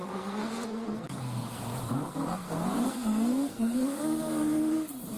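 Rally car engines at full speed on a gravel stage, the engine note climbing and dropping again and again through gear changes and lifts. About a second in, one car's sound breaks off and another's takes over.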